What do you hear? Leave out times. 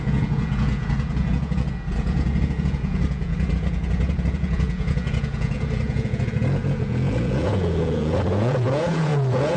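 Turbocharged Toyota 5E-FE four-cylinder engine in a Starlet idling steadily.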